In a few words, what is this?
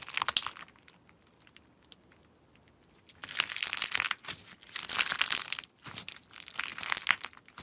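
slime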